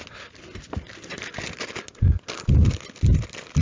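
A small clear plastic bag being handled, crinkling and rustling. About halfway through come four short, loud low thumps, roughly half a second apart.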